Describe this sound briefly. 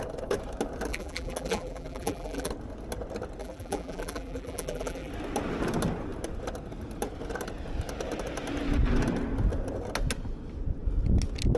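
Bicycle being ridden, heard from a handlebar-mounted camera: a steady low hum of the ride with frequent small clicks and rattles from the bike over the road surface.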